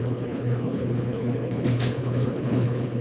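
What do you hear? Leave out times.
Steady low hum like a fan or air conditioner running, with a few faint, soft rustles and taps.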